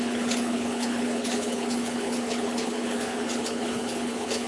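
A steady hum with faint, regular ticks about twice a second.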